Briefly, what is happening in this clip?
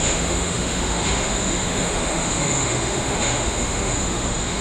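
Wuppertal Schwebebahn suspended monorail car, a Generation 15 unit, moving alongside the station platform: a steady low rumble and hum, with a few faint clicks.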